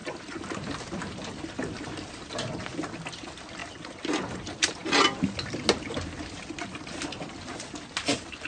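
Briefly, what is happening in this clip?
Goats eating cooked feed from bowls: wet slurping and chewing, with scattered knocks and clinks of the metal and plastic bowls.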